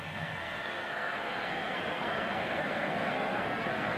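Stadium crowd noise heard through a TV sports broadcast: a steady, even wash of many voices with no single event standing out.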